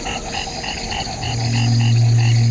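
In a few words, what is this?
animal chorus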